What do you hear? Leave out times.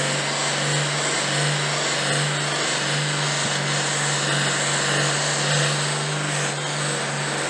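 Bench buffing machine running, its buffing wheels spinning while a briar pipe and a bar of wax are pressed against them to wax the finish.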